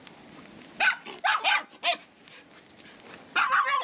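Small dog barking at a stranger in short, sharp, high barks: four spaced barks, then a quicker run of barks near the end.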